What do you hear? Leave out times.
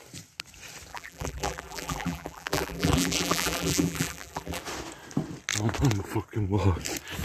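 Aluminium boat hull knocking and scraping against a fallen log, with irregular thumps and handling noise, and a man's voice muttering without clear words.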